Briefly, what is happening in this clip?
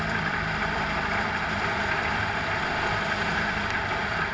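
Dirt late model race car's engine running on the track, heard from inside the cockpit through the in-car camera, with a steady, even note.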